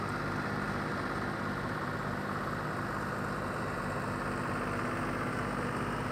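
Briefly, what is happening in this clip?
Tractor-powered straw thresher and blower running steadily: the tractor's diesel engine drones under load as it turns the thresher through its belts and pulleys, with the blower fan hum mixed in.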